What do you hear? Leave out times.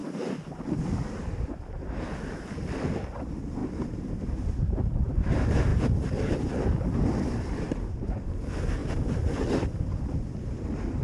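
Wind buffeting an action camera's microphone while sliding fast down a groomed ski run, with edges scraping on packed snow in surges through the turns.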